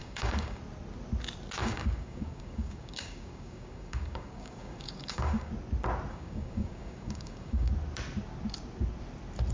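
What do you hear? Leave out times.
Slab of dalgona honeycomb candy being struck and broken with a blade tip on a wooden table.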